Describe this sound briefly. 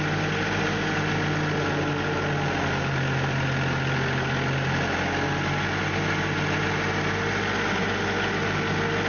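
Bobcat CT230 compact tractor's diesel engine running steadily at working speed while driving a 60-inch King Kutter rotary mower through tall grass.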